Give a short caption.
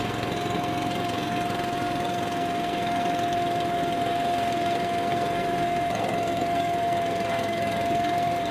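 UMount leaf blower's small engine running and warming up after a cold start.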